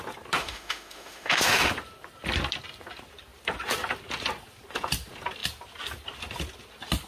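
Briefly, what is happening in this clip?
Split bamboo strips clattering and knocking against each other and the ground as they are picked up, lifted and laid down. The knocks are sharp and irregular, some in quick runs of clacks.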